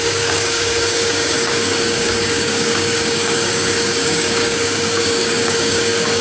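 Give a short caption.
Vacuum cleaner running steadily with a constant mid-pitched whine, its hose plugged into a Lego model mill engine and drawing air through it. Faint, evenly spaced light clicks sound through the noise.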